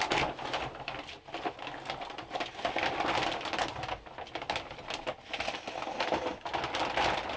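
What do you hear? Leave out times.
Clear plastic vapour-barrier sheeting rustling and crinkling as it is handled, pulled and pressed against mineral-wool insulation.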